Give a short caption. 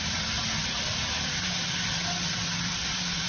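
Chopped bacon frying in a skillet on high heat: a steady sizzle.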